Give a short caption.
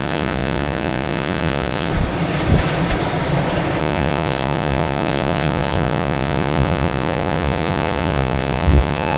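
JR Freight electric freight train approaching on the line, its rumble and wheel noise growing steadily louder, with a few short knocks.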